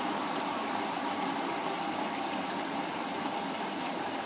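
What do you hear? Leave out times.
Bosch WAY32742 front-loading washing machine in its wash phase: water sloshing in the turning drum over a steady machine hum.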